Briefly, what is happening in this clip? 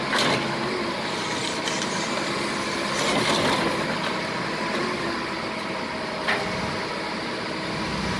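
Heavy diesel machinery running steadily while debris is moved, with irregular clanks and knocks of debris.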